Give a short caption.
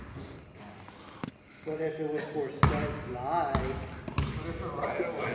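Basketball bouncing on a hardwood gym floor, each bounce echoing in the large hall.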